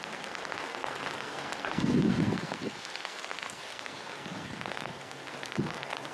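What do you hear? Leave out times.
Rain falling steadily, with a constant hiss and many small drop ticks landing on surfaces.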